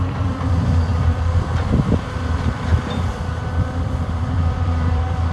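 Caterpillar 320 hydraulic excavator's diesel engine running steadily, with a couple of short clunks about two and three seconds in.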